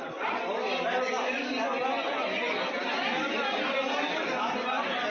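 Crowd chatter in a crowded hospital ward: many people talking at once, a steady hubbub of overlapping voices.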